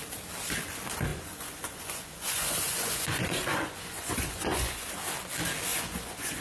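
Ribbon and deco mesh tubing rustling and crinkling as they are wrapped by hand around a wreath form, with a few soft knocks from the handling.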